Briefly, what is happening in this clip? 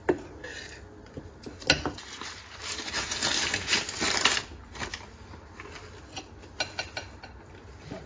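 Metal spoon stirring thick corn batter in a ceramic bowl, clinking and scraping against the bowl's sides at irregular moments.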